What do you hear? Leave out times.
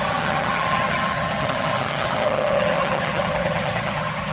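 Semi-truck passing on an interstate highway, with an engine drone and tire whine over steady distant traffic.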